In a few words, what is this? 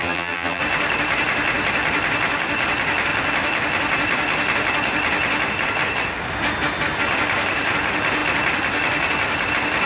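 folding machine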